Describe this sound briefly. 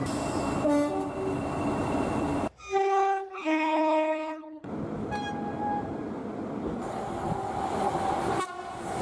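Train horns sounded in several groups of short blasts, alternating high and low notes, from passing British trains including Class 66 diesel freight locomotives. Between the horn groups runs the low rumble of a diesel engine, rising before the locomotive's horn sounds.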